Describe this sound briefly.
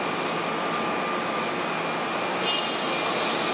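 Keihan electric commuter trains at a station platform: a train accelerating away with the whine of its traction motors climbing in pitch over a steady rolling rumble.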